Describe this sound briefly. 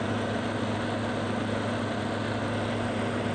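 Diamond DA40 light aircraft's piston engine and propeller droning steadily, heard inside the cabin, with a constant low hum beneath a wide rushing noise.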